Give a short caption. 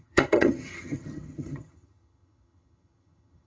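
Ground coffee being scooped out of a plastic storage canister and tipped into a coffee maker's reusable mesh filter basket: a few short scraping, rustling scoops.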